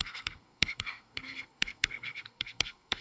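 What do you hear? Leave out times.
A pen stylus tapping and scratching on a tablet as words are handwritten: a quick, faint string of clicks and short scrapes.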